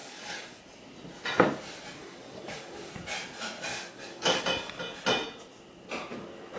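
Irregular taps and knocks on a plastic high-chair tray as a baby's hands pat it and pick at bits of food, the sharpest knock about one and a half seconds in and a few more later.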